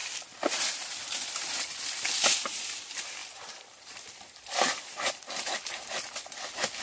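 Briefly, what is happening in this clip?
Malayan dwarf coconuts being picked by hand from a low palm: dry fronds and husks rustle.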